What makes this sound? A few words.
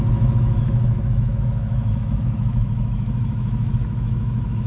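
car engine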